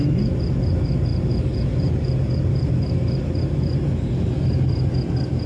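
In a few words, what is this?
cat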